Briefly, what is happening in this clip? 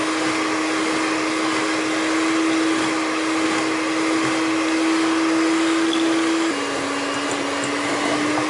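Kenwood electric hand mixer running steadily, its beaters creaming butter and icing sugar in a glass bowl.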